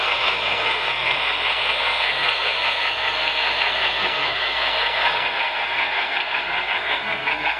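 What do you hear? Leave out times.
HO scale model freight train behind Union Pacific Dash 9 locomotives running past on the layout's track, giving a steady, even mechanical running noise.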